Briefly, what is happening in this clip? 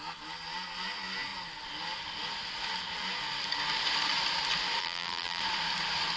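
Arctic Cat ZR 6000 El Tigre snowmobile's 600 cc two-stroke twin running under way.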